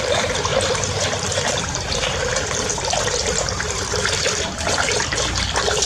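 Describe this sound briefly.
Water trickling steadily from a barrel's tap into a plastic basin of water.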